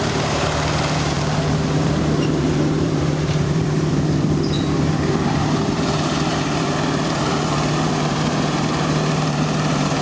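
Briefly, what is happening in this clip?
Engines of a forage harvester and a tractor running steadily while the harvester chops maize into the tractor's trailer, a constant machine drone with a steady hum.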